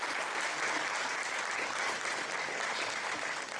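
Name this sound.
applause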